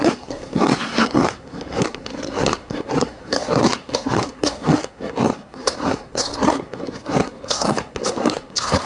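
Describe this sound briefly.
Crushed ice being chewed, picked up close by a lapel microphone.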